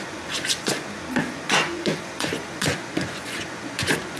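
A metal spoon stirring chopped cheese in a ceramic mixing bowl, clinking and scraping against the bowl in irregular sharp knocks.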